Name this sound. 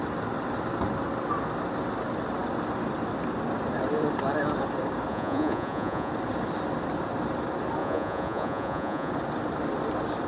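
motor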